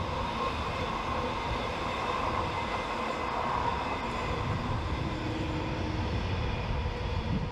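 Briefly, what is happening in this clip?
Electric freight train rolling past on curved track: a steady low rumble with several steady high whining tones over it.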